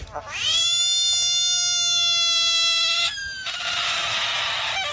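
American bullfrog giving its distress scream: one long, steady, cat-like wail lasting nearly three seconds, followed by a shorter, breathy, hissing cry.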